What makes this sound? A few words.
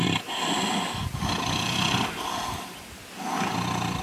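tiger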